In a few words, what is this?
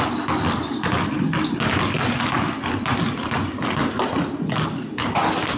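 basketball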